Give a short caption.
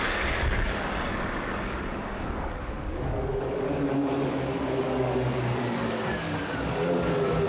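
A 1970s Dodge sedan's engine pulling away and running off down the street.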